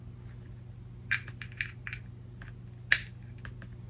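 A few light plastic clicks and taps from a small white cable adapter being handled, the sharpest about three seconds in, against near silence.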